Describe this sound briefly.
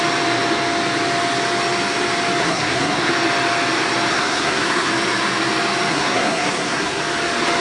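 Shark corded upright vacuum cleaner running steadily while pushed over carpet: a continuous rush of air with a steady whine.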